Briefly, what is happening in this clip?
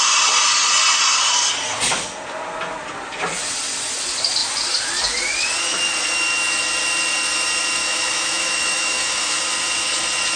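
Fadal CNC mill cutting plastic handle blanks, its spindle running with a steady high whine.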